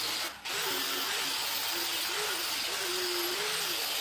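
Hand-held power tool stripping old paint off the steel drift trike frame down to bare metal: a steady, loud grinding hiss over a motor whine that wavers up and down in pitch as it is pressed to the metal. It cuts out briefly under half a second in.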